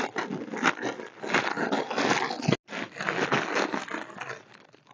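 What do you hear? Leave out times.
Rustling and crackling of a plastic ground tarp and bags as camping gear is handled, in uneven spells with short breaks.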